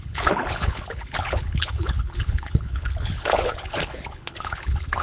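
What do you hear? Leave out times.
Shallow pond water splashing and sloshing, with irregular knocks and clicks, over a steady low rumble.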